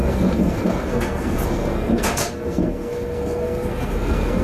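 Inside a diesel passenger train on the move: a steady low rumble of the running train, with a few sharp knocks about two seconds in and a thin steady tone for a second or so after them.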